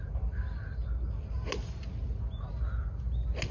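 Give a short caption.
Golf iron striking practice balls.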